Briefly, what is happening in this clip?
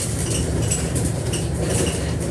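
Service bus running, heard from inside the passenger cabin: a steady low diesel engine hum with short rattles now and then.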